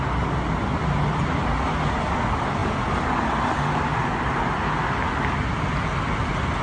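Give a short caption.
Steady road traffic noise from cars passing on the road below.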